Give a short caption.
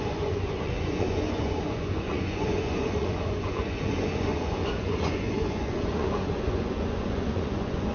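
Long freight train of covered wagons rolling past close by: a steady loud rumble of steel wheels on rail.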